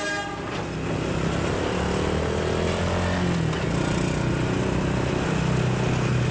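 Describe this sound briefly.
A freight train of loaded hopper wagons rolling past at close range.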